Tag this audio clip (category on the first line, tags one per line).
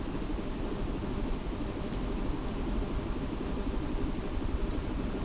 Soundscapes > Nature
Dendrophone
field-recording
soundscape
phenological-recording
nature
sound-installation
natural-soundscape
artistic-intervention
alice-holt-forest
weather-data
raspberry-pi
data-to-sound
modified-soundscape